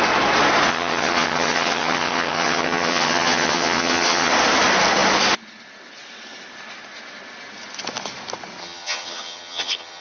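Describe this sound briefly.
Coot halves on skewers sizzling over a charcoal grill.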